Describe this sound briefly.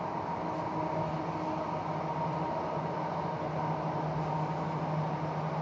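Electric passenger train running at speed, heard from inside the carriage: a steady rumble of wheels on rail with a constant hum.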